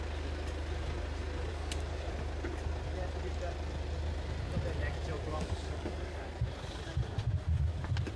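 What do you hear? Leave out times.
Mercedes-Benz van idling with a steady low hum, with a few sharp clicks and knocks as its sliding side door is worked and a passenger climbs out.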